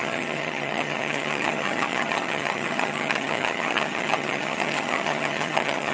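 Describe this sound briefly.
Scrambled egg and onion masala sizzling in a non-stick frying pan while a slotted spatula stirs and scrapes through it, with many small crackles.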